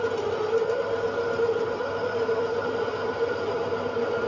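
Metal lathe running at slowed-down speed while a 19 mm twist drill in the tailstock is fed into the spinning bar, drilling it out; a steady mechanical whine of the machine and the cut.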